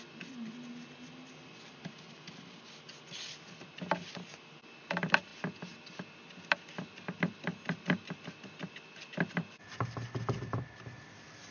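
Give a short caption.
A paintbrush scraping and swishing over wooden planks as paint is brushed on.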